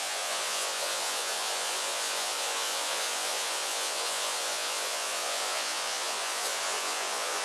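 Small rocky woodland brook running and pouring out of a corrugated culvert pipe: a steady rush of water.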